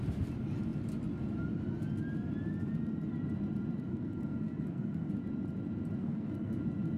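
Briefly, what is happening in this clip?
Cabin noise of a Boeing 767-300 rolling along the runway after landing.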